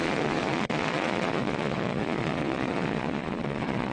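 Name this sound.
rocket engine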